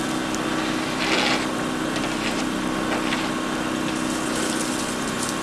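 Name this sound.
ambient hum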